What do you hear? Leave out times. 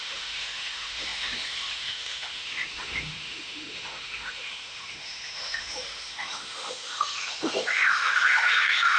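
Tilapia steaks frying in hot oil in a pan: a continuous sizzle with crackling spatters.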